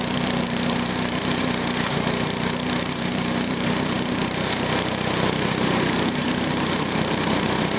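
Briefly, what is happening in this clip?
Small gasoline engine of a Kemp shredder-chipper running steadily at working speed while brush and leaves are fed into its hopper.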